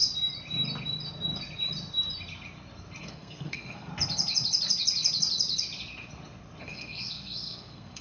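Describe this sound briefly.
Small songbirds singing, heard through a television's speaker.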